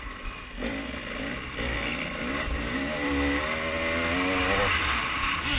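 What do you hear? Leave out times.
Motocross bike engine revving hard as it is ridden round a dirt track, its pitch climbing again and again as the rider accelerates and shifts through the gears, heard from the rider's helmet camera with a constant rush of wind and engine noise.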